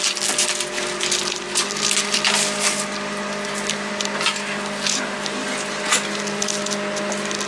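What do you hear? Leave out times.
A plastic snack wrapper crinkling in quick, irregular crackles as it is torn open and handled, with a plastic grocery bag rustling, over a steady low hum.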